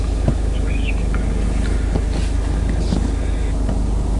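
Steady low hum of a car cabin, with a few faint clicks, during a pause in a phone call.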